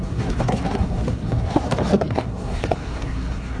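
Store background with faint distant voices, and a few light clicks and knocks as boxed action figures are handled on the shelf.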